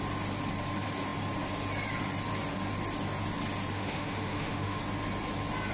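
Water pouring and splashing into live-fish tanks, bubbling steadily, over a constant low hum from the tank's pump.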